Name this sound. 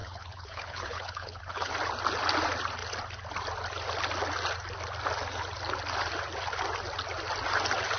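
water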